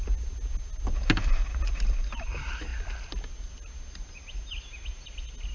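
Water moving around a kayak under a steady low rumble, with one sharp knock about a second in and a few lighter clicks.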